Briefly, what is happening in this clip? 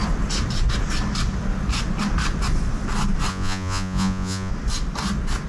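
Small paintbrush dabbing and stroking on canvas.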